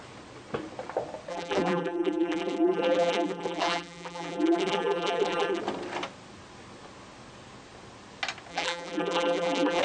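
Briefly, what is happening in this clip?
Bernina sewing machine stitching a quilt seam.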